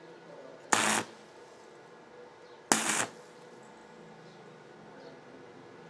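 Stick arc welder laying two short tack welds on the corner joint of two metal strips: two brief bursts of arc crackle, about half a second in and about two and a half seconds in, each lasting well under half a second.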